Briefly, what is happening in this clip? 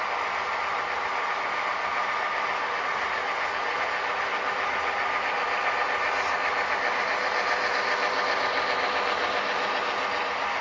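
HO scale model freight train running on Kato Unitrack: a steady mechanical running sound of the diesel locomotive and rolling cars, a little louder as the locomotive passes close.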